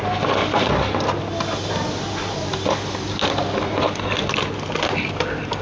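Plastic wrap and bubble wrap crinkling faintly in irregular crackles as hands pull it off a cardboard box, with a few sharper crackles, one about half a second in.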